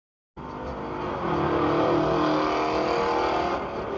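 Car engine running and revving, starting abruptly about half a second in; its pitch climbs about a second in, holds, and eases off near the end.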